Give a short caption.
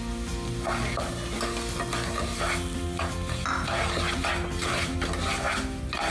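Wooden spatula stirring and scraping semolina (rava) as it roasts in ghee and oil in a nonstick pot.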